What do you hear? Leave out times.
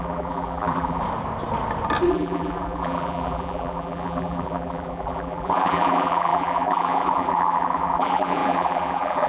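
Racquetball play in an enclosed court: the rubber ball cracking off the walls and racquet strings in repeated sharp hits that ring and echo off the walls.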